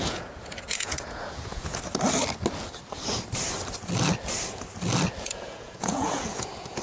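A large cardboard shipping box being opened: packing tape slit along the seam and cardboard flaps scraping and rustling, in a series of short rasping strokes.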